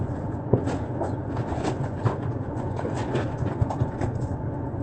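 Spoon stirring and lifting floam slime, glue slime full of foam balls, in a plastic bowl while it is being activated: faint, irregular wet squelches and clicks.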